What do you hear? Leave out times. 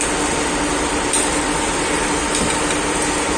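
Scattered light metallic clicks and clinks from an e-bike being handled during assembly.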